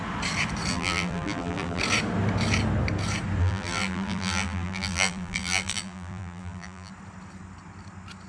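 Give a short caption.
Hand rasp scraping the cut end of a 3/4-inch copper pipe in short, quick strokes to take the burr off freshly chop-sawed pipe.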